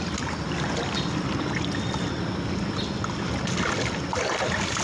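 Small splashes and water sloshing as a boga is released by hand into shallow river water, with a short burst of splashing about four seconds in. A steady low wind rumble on the microphone runs underneath.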